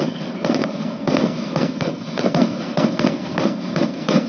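Aerial fireworks going off in a rapid, irregular series of sharp bangs, about three or four a second, some coming in quick pairs.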